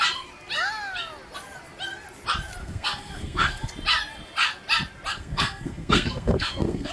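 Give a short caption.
Puppy yipping and whimpering in a string of short high calls, some sliding down in pitch.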